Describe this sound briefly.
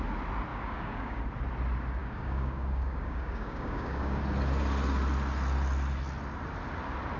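City street traffic.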